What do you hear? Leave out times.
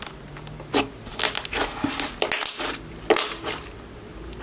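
A thick slime being stretched, folded and squeezed by hand, giving irregular sticky crackles and pops in quick clusters.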